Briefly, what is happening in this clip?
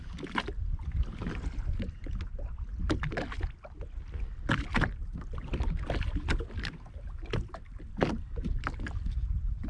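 Frequent irregular knocks and slaps on a jet ski drifting at sea, over a steady low rumble of wind on the microphone.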